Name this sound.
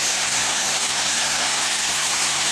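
waterfall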